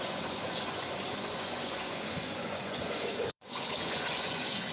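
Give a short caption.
Steady hissing and bubbling of a pot of pulao and a pan of kadai cooking on gas burners.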